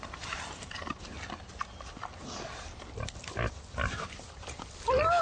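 Pigs eating corn feed off the ground, with chewing and scattered crunches and a few dull thumps. About four and a half seconds in, one short squeal rises and falls.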